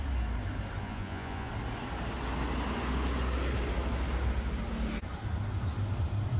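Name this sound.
road traffic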